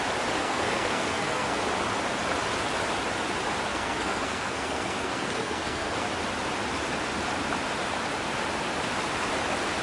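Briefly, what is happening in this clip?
Fast-flowing river water rushing over rapids.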